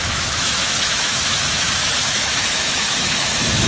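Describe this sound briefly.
Heavy rain pouring onto a street, a steady dense hiss of drops splashing on pavement and runoff.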